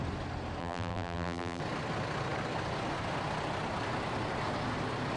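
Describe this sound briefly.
Diesel engines of vintage lorries running as they drive slowly past one after another.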